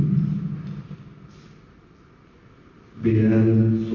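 A voice reading a name aloud into a microphone trails off in the first second. After a pause of about two seconds, a man's voice begins reading the next name.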